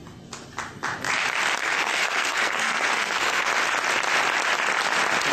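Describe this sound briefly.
Audience applauding: a few scattered claps.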